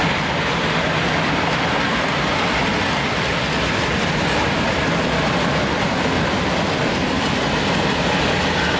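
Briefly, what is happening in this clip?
Freight train of open coal wagons rolling past at speed: a steady rolling noise of steel wheels on the rails.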